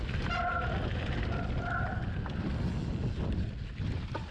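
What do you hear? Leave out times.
Wind buffeting the microphone, a loud steady low rumble.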